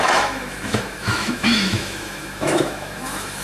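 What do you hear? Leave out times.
Hands rubbing flour over dough and plastic cling film on a counter: short dry brushing and rustling strokes.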